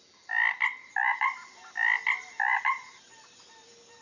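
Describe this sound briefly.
A frog calling in two bouts of short, repeated croaks, about half a dozen notes in each.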